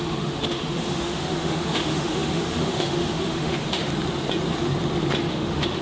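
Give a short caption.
Stir-fried eel sizzling as it is ladled from a wok into a hot clay pot, over the steady roar of the wok stove.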